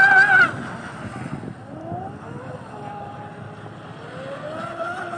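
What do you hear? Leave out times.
Radio-controlled speedboat's small motor whining at high revs, its pitch wavering as the hull skips over the water.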